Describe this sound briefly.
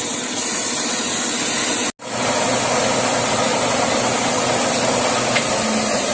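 Metal lathe running steadily, turning a steel shaft held in a steady rest: a continuous machine hum and whirr.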